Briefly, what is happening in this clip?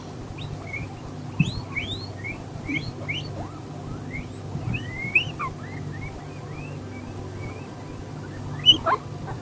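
Guinea pigs squeaking.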